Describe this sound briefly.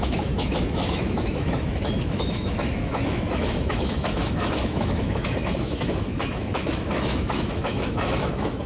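Freight cars rolling past with a steady rumble and wheel clatter.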